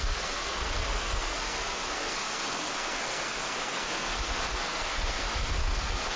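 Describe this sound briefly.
Waterfall cascading down a rock face into a plunge pool: a steady, dense rush of falling water.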